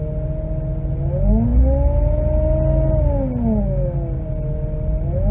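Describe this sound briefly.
Toyota power steering pump whining over the idling engine as the steering wheel is turned.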